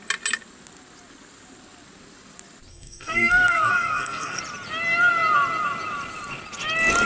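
A few sharp clicks in near silence, then from about three seconds in an animal gives a run of short, arching, mewing calls, several a second in clusters, over faint outdoor background.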